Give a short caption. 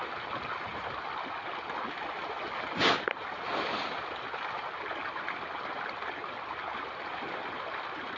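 Steady splashing and churning of water from a dense shoal of small fish thrashing at the surface of shallow muddy water.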